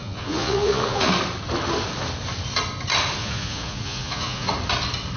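Plastic bag crinkling and plastic plates knocking as packed food is unwrapped by hand and tipped onto the plates, with a few sharp clicks spread through.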